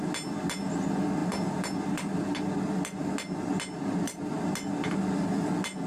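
Ball-peen hammer striking a quarter-inch steel round bar on an anvil in a steady run of light blows, about two to three a second, planishing out hammer marks on a forged taper. A steady low hum runs underneath.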